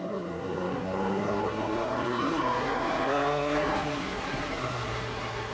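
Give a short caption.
Ford Coyote 5.0 V8 in a 1975 Ford F-250, heard from inside the cab, pulling hard.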